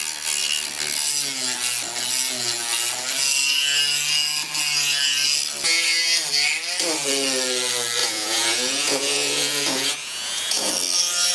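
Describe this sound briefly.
Power tool spinning a sanding drum against wood, a gritty rasping over the motor's hum; the motor's pitch sags and recovers again and again as the drum is pressed in and eased off.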